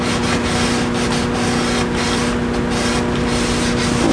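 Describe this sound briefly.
Stain being rubbed into a wooden cabinet door with a rag, repeated wiping strokes scratching across the wood.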